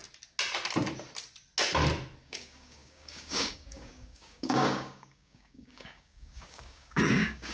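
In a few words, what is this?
car parts handling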